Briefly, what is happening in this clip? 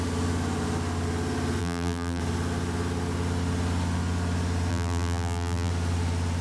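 Turbo-diesel inboard engine of a jet boat running steadily under way, a loud, deep, even drone.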